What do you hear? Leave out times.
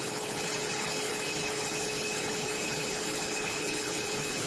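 Military jet engine running steadily at taxi power: a loud, even rush with a steady hum and a high whine over it.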